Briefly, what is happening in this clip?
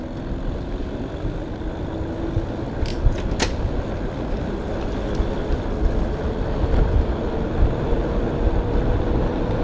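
Electric bike motor whining while riding.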